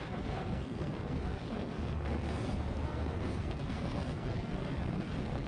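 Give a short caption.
Yamaha NMAX scooter with an RS8 aftermarket CVT running at road speed, mostly covered by a steady rush of wind on the microphone.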